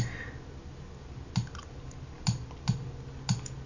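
A handful of faint, irregularly spaced clicks of a computer mouse against near silence.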